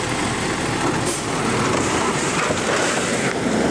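CNG-powered automated side-loading garbage truck working its lifting arm: the engine and hydraulics run steadily under load as the arm tips a cart into the hopper, with clattering and knocks from the cart and metal arm.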